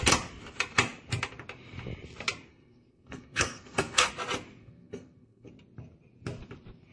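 Irregular plastic and metal clicks and taps, some in quick clusters, as fingers push and wiggle a Gateway 2000 desktop's power switch down into its slot in the chassis to latch it.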